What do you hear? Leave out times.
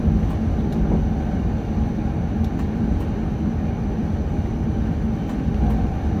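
Škoda RegioPanter electric multiple unit running at speed, heard from the cab: a steady rumble of wheels on the rails under a faint steady traction whine.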